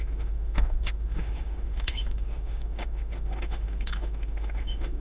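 A person chewing a big mouthful of hamburger close to the microphone, with irregular wet clicks and smacks. A steady low hum runs underneath.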